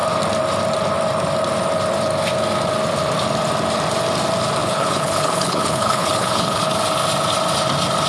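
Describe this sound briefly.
Rhizome washing and peeling machine running with a steady hum, peeling turmeric.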